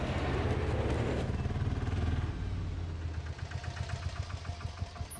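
Auto-rickshaw engine running as it pulls up, a steady low rumble at first that drops about halfway through to a quieter, even putter at idle.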